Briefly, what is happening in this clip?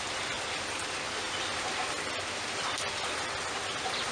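Steady rain falling, an even hiss of many drops, with a few sharper single drip splats now and then.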